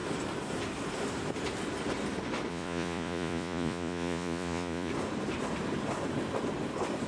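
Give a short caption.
Freight cars of a long mixed freight train rolling past: a steady rolling noise of the wheels on the rails, with scattered clicks from the wheels.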